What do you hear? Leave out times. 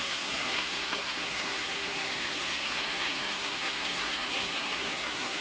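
Shallow water pouring over the lip of a low concrete dam and splashing down its face into a pool: a steady rushing sound.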